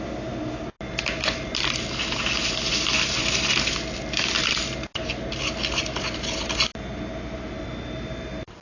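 A drink-mix packet crinkling and rustling as powder is shaken out of it into a cup, loudest around the middle and lighter again after a short break, over a steady low hum.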